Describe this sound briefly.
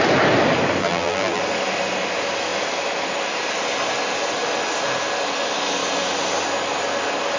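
Large CAT hydraulic excavator's diesel engine running steadily under load while it digs and loads blasted rock. Rock grinds and clatters against the steel bucket in several bursts.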